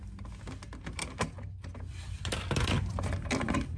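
Irregular light clicks and small knocks as the plastic air filter housing on a Honda-clone small engine is unbolted and worked loose by hand. The clicks are sparse at first and come more often in the second half.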